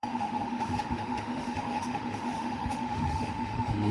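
Continuous hissing with a steady high-pitched whine in it: electrical noise in the recording, which the owner blames on his modified microphone and means to have repaired. A few faint low thumps sit under it.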